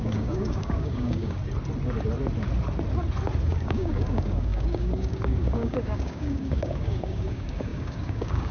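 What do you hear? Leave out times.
Horses' hooves clip-clopping at a walk, with people talking at the same time.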